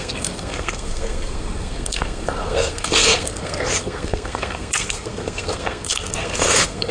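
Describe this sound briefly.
A person eating chicken biryani with bare hands: chewing and biting chicken leg pieces and rice, with many irregular wet clicks and crunches.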